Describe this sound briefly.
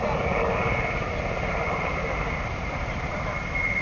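Military helicopter manoeuvring.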